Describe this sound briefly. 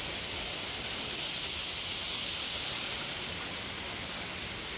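Water rushing steadily over a concrete weir: an even, unbroken roar of falling water.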